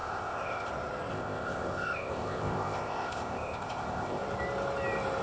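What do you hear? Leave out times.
Road vehicles passing slowly, engine and tyre noise growing gradually louder as they approach.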